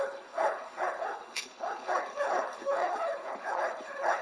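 Ten-week-old German Shepherd puppies calling in short repeated cries, two or three a second, with a single sharp click about one and a half seconds in.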